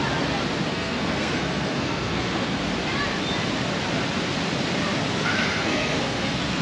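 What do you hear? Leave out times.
Steady rushing outdoor ambience of a city park, with faint distant voices of people now and then.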